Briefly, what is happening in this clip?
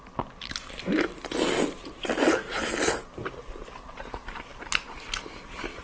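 Close, wet chewing, biting and lip-smacking on braised pork hock, with many small smacks throughout.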